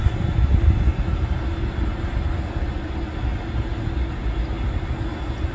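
Railway station ambience: a low, uneven rumble with a faint steady hum, as a train approaches in the distance.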